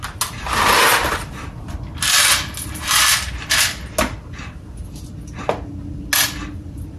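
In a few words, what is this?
coffee beans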